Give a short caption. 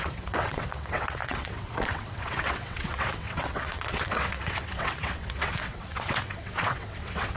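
Footsteps of a person walking at a steady pace along a sandy trail surfaced with crushed gravel and leaf litter, each step a short crunch.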